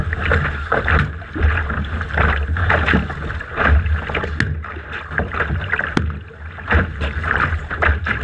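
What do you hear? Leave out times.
Wind buffeting the microphone, with water splashing and slapping against the hull of a Laser sailing dinghy on choppy water, punctuated by frequent short knocks.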